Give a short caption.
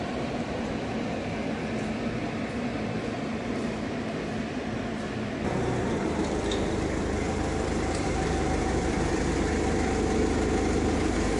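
Forklift engine running steadily as the heavy compactor blade is handled.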